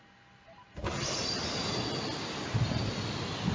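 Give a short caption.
Airbus A320 passenger door's emergency escape slide deploying.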